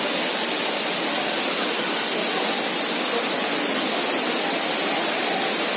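Waterfall rushing: a steady, even noise that holds at one level throughout.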